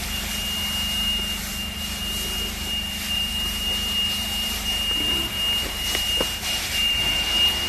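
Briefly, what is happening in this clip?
A steady rushing noise with a continuous high-pitched tone held over it, amid a burnt-out building still being worked by firefighters.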